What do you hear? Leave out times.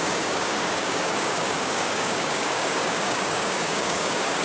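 Steady rain falling, an even hiss that stays the same throughout, with no thunder or separate drips standing out.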